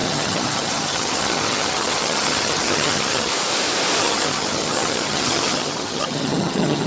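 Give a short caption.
Steady rushing of wind and surf.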